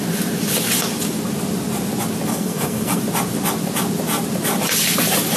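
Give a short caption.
Pen scratching on paper in quick, short strokes, drawing many lines in different directions.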